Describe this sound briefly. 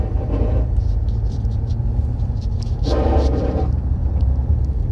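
2013 Land Rover Freelander 2 SD4 on the move, heard from inside the cabin.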